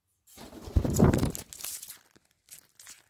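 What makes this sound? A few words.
handling noise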